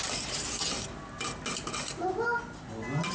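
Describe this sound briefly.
Wire whisk stirring thick muhallebi pudding in a stainless steel pot.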